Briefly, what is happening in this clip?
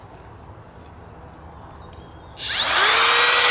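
A quiet stretch.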